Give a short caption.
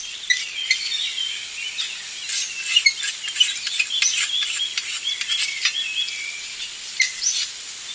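Birds chirping and singing in woodland, with scattered sharp clicks and rustles from a small folding shovel being handled and unfolded.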